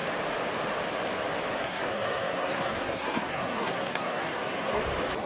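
Whitewater rapids on a mountain river rushing steadily. The rush changes character abruptly near the end.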